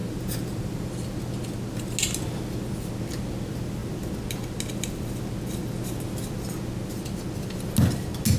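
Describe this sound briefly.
Light clicks and taps of carbon-fibre drone frame plates, metal standoffs and screws being handled and fitted together, over a steady low hum.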